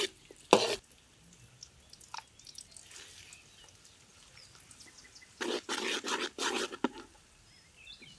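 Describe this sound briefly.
Metal spatula scraping and knocking against a wok while garlic and chilies stir-fry in oil.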